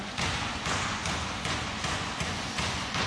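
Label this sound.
basketball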